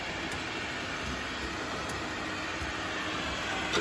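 Double-head powder filling machine and its can conveyor running, a steady mechanical noise, with a sharp click near the end.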